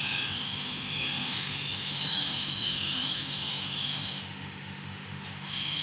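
Stick arc welding on a steel gas pipe with cellulose electrodes, laying the hot pass (the second round after the root): a steady hiss that stops about four seconds in and comes back briefly near the end. A steady low engine hum runs underneath.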